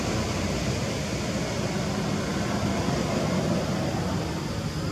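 Steady low rumble and hiss of road traffic, with no distinct events.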